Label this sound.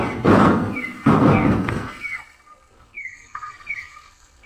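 animal call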